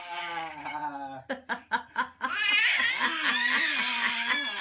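A person laughing: a quick run of about five short breathy bursts about one and a half seconds in, then drawn-out laughter with a bobbing, wavering pitch.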